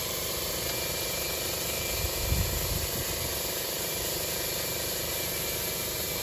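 Steady mechanical hum like a motor running, with a brief low rumble about two seconds in.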